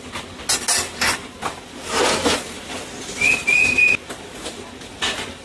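A wok clanking a few times against a charcoal grill's metal grate, followed by a short hiss. About three and a half seconds in there is a brief high whistle-like note.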